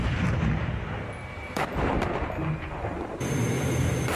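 Battle tank driving, its engine and tracks making a steady heavy rumble. Two sharp bangs come a little before halfway through and another near the end.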